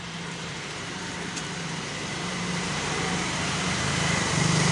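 A motor vehicle engine running with a steady low hum, growing gradually louder and loudest near the end.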